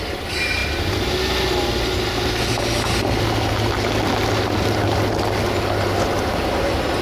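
A CFR 060-DA (LDE2100) diesel-electric locomotive with a Sulzer engine, running as it rolls slowly through a shunting yard. A steady low engine drone grows a little louder about half a second in, with a few sharp clicks and knocks in the middle.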